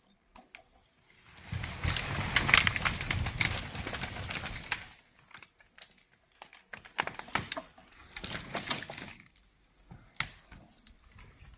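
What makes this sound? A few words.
brush rustling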